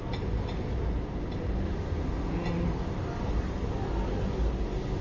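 Steady low rumble of the overhead exhaust vent above a tabletop barbecue grill, with a few light clicks of chopsticks and tongs.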